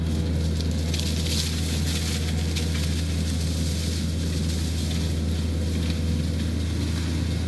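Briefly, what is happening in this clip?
Takeuchi TL130 compact track loader's diesel engine running steadily under load with a deep hum, while its front mulcher head shreds brush. The hiss of shredding grows and fades in stretches as the head works into the bushes.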